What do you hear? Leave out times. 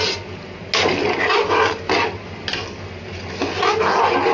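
Metal spatula scraping and knocking against a metal cooking pan as rice and water are stirred together.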